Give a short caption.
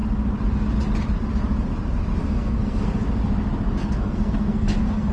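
Street traffic: a vehicle engine running steadily.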